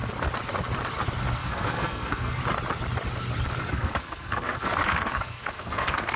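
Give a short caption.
Wind buffeting the microphone and rushing water over the steady drone of twin Evinrude outboard motors, the boat running at speed.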